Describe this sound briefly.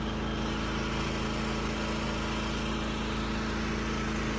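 Cub Cadet lawn tractor engine running steadily at one even pitch as the tractor drives across the lawn.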